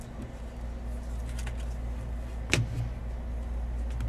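Steady low hum of room noise, with faint handling of trading cards and one sharp click nearly three seconds in.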